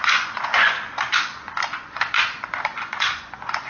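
New Bright toy radio-controlled car driven in short stop-start bursts from a tank-style handheld controller: an irregular run of quick clicks and brief gear whirrs, two or three a second.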